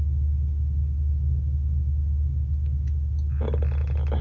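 A steady low hum, with a short noise near the end.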